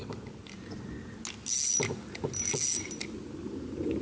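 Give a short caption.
Spinning reel being cranked while a hooked fish is fought, with four short high buzzing bursts, the drag giving line.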